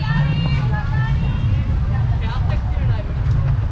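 Softball pitch popping into the catcher's mitt just before the end, one sharp crack, over a steady low rumble with voices chattering around the field.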